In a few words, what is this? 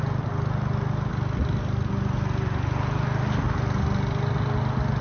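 lawn mower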